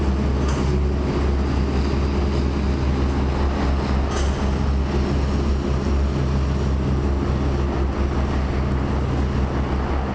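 Steady low mechanical rumble with a constant hum, fading out near the end.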